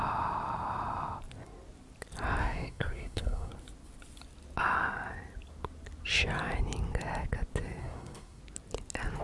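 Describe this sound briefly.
Close-miked whispering, broken by many short, sharp clicks.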